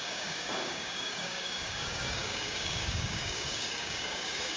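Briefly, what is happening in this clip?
Steady, loud hiss of steam from an LMS Black Five 4-6-0 steam locomotive, even in level throughout with a faint high whistle-like tone running through it.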